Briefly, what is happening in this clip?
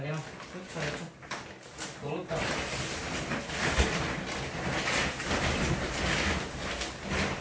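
People talking in a small room, with rustling and bumps as large woven plastic storage bags are moved and lifted.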